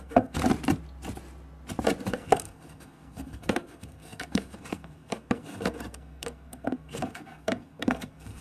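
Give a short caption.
Irregular scratching, scraping and tapping on a cardboard shoebox, as a cat inside claws and bats at a teaser wand pushed through a hole in the side. The wand's stick knocks and rubs against the cardboard.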